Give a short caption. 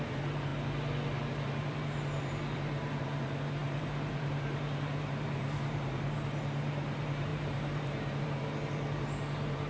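A steady low mechanical hum with a constant pitch.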